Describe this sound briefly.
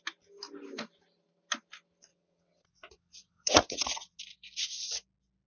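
Paper and packaging being handled: scattered crinkles, rustles and clicks.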